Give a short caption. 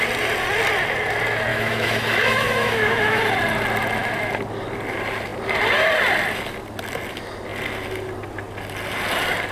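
Gear and motor whine from an RC snowcat's brushed 540 electric motors driving homemade metal gearboxes, rising and falling in pitch with the throttle as the tracks work through snow. A few sharp clicks come through along the way.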